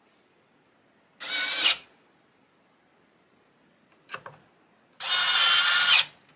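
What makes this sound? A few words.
electric screwdriver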